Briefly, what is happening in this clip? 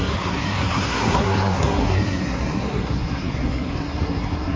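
Steady city traffic noise.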